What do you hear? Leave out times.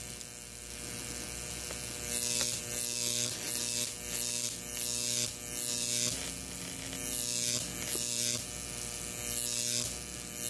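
Jacob's ladder arc from a 12,000-volt neon sign transformer buzzing with a steady electrical hum. The crackling hiss swells as the arc climbs the copper wires.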